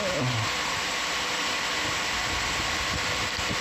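Steady low hiss and hum of room tone, with the tail end of a voice in the first half second and a few faint low knocks in the second half.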